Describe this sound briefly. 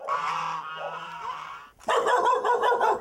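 Honking animal calls, repeated in long bouts with short breaks.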